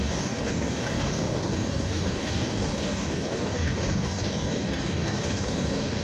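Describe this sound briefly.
Freight train cars rolling steadily past, their wheels running on the rails in a continuous, even noise.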